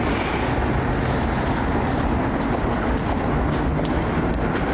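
Busan Metro Line 2 subway train running, a steady, even rumble of wheels on rail and traction motors.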